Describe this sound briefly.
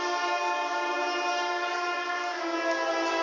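Brass band playing long held chords.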